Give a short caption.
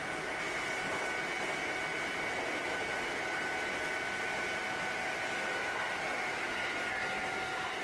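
Kintetsu 8000 series electric train running between stations, heard from inside the car: steady rolling and rail noise under a high whine that slowly sinks in pitch.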